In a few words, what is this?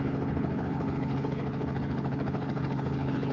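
helicopter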